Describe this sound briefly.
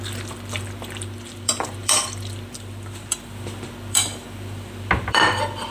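Metal spoon stirring a mayonnaise-dressed cabbage salad in a bowl, clinking against the bowl at irregular intervals.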